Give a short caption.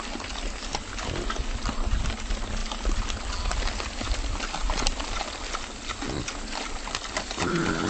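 Wild hogs milling and feeding in a corral trap, picked up by a security camera's microphone.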